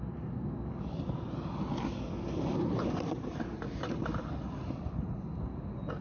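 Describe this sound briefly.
Surfskate on Carver CX trucks rolling over a concrete skatepark bowl.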